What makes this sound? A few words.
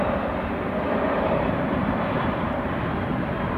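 jet airliner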